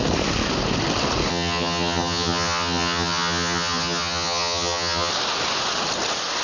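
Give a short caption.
Steady rushing hiss of cross-country skis sliding fast over spring snow, mixed with wind buffeting the microphone, while skiing downhill.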